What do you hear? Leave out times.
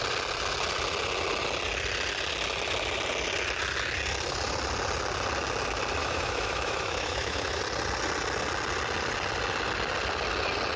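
Parkside PGSA 4 A2 cordless grass shears running, the electric motor driving the reciprocating cutting blade through lawn grass.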